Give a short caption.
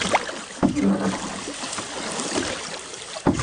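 Canoe paddle strokes.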